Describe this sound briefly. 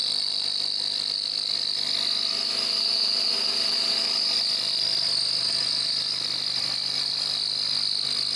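Central Machinery 44991 (X2-type) mini mill running on a belt-drive conversion at about 755 rpm while cutting aluminium. It makes a steady high-pitched whine with a fainter even hum beneath it.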